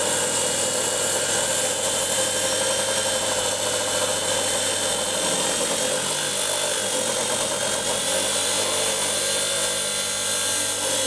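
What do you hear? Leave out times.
Electric abrasive chop saw with its cutting disc grinding through metal.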